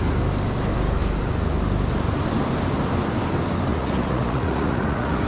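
Steady wash of ocean surf breaking along a sandy beach, with wind rumbling low on the microphone that eases about halfway through.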